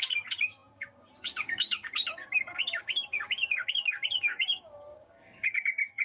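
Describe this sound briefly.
Yellow-vented bulbul giving rapid, bubbly chattering calls in three bursts.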